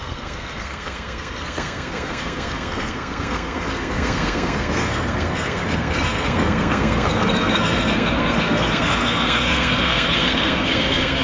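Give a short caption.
ET22 six-axle electric freight locomotive running past on the track, its wheels rolling on the rails.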